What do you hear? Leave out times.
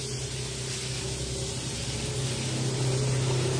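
Air spray gun hissing steadily as it lays clear coat over black-painted motorcycle body panels.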